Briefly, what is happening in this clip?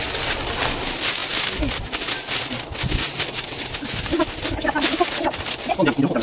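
Dry, dead plant stalks rustling and crackling as they are pulled out of a garden bed and gathered up by hand.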